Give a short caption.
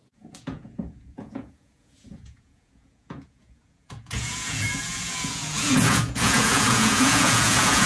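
A few light clicks and knocks.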